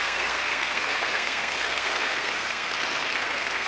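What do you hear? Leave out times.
Theatre audience applauding steadily.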